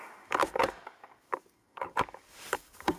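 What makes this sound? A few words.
rifle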